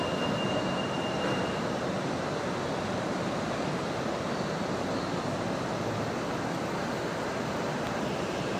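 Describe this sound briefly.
Monorail trains of the M fleet (Bombardier Innovia Monorail 300) moving on the elevated concrete guideway.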